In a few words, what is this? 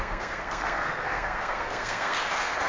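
applause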